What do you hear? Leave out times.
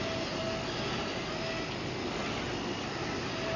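Automatic CNC fabric cutting machine running: a steady mechanical whir that does not let up, with a few short faint whines now and then as the cutting head moves.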